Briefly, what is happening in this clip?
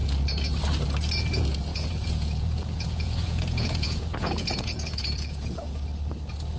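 Beach buggy driving, its engine a steady low drone, with loose gear rattling and clinking repeatedly as it bounces along.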